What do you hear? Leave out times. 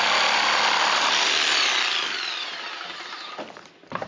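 Ryobi jigsaw cutting a wooden ceiling board, its motor running steadily and loudly.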